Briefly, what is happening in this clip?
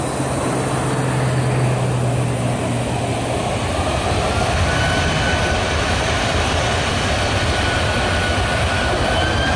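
A Boeing 767-300 jet airliner's two turbofan engines spooling up to takeoff thrust as the takeoff roll begins.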